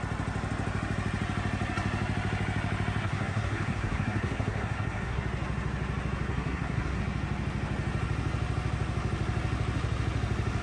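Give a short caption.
Harbor Freight Predator 459cc engine idling steadily in a golf cart after being started.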